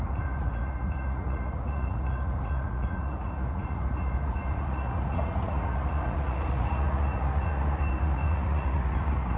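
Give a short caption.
Railroad grade-crossing bells ringing in a steady repeating pattern while the crossing signals are active, over a constant low rumble that grows a little louder.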